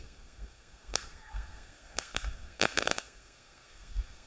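Scattered clicks and taps of a computer mouse and keyboard, several in quick pairs.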